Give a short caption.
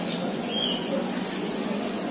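Birds chirping.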